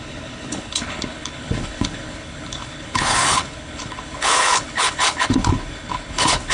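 Small power driver running in two short bursts, about three and four and a half seconds in, driving screws into a Kydex holster's mounting hardware. Light clicks and taps of parts being handled come before and after, with a sharp knock near the end.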